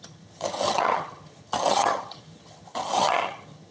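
Chef's knife slicing fresh ginger root on a wooden cutting board: three slow strokes about a second apart, each a short cut through the root ending in a sharp knock of the blade on the board.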